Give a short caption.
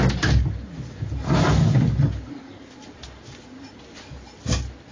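Metal pots, lids and bowls being handled and set down on the floor, giving scattered clanks and knocks.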